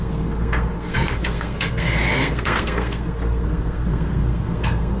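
Light handling sounds at a table: a few short clicks and taps with a brief paper rustle, as a recipe sheet is picked up and set aside.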